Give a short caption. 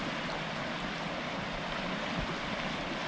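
Steady rushing of river rapids, water running over rocks in a strong current.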